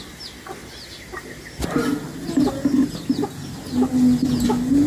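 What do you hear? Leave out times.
Chickens clucking.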